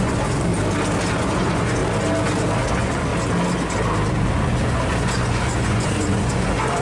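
Old Sakai R2 tandem road roller's diesel engine running steadily and loudly as the roller drives, heard from the operator's seat.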